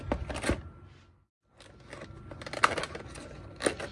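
Plastic blister packaging being handled and opened, its corner stickers peeled free: crinkling, rustling and sharp plastic clicks. The sound cuts out completely for a moment about one and a half seconds in.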